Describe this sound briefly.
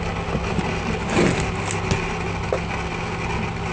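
Steady mechanical hum.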